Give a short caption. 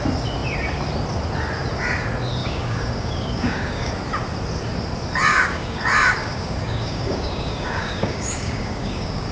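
Outdoor daytime ambience.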